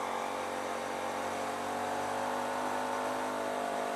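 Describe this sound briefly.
Hyosung GT125R's 125cc V-twin engine running on the move.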